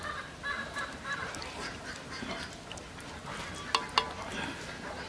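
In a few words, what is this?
waterfowl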